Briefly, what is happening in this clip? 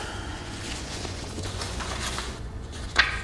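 Papers being handled and rustled at a desk over a low steady room hum.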